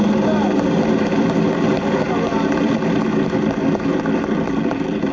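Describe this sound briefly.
A game-show prize wheel spinning, its pointer flapper ticking rapidly against the wedge pegs, under crowd shouting.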